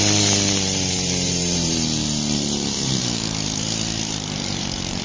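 Kacio LS1-14 single-cylinder reciprocating model steam engine running, its hum falling in pitch over the first few seconds as it slows down, then running slower and quieter, with a steady hiss.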